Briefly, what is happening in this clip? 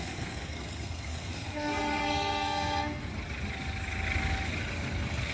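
Diesel-hauled train of ballast hopper wagons rolling past.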